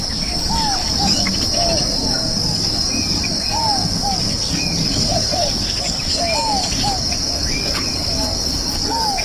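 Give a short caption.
Many short chirping bird calls, one after another, over a steady high-pitched whine.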